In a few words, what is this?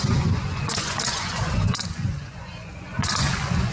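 fireworks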